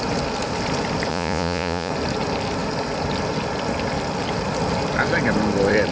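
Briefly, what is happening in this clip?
Pieces of carp deep-frying in a pot of hot oil over a propane burner, with a steady sizzle throughout.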